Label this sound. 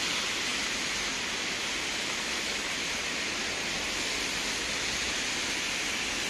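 rain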